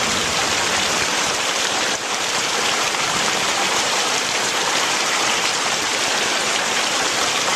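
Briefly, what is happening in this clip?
Heavy rain pouring steadily onto pavement and trees, a dense, even hiss of drops.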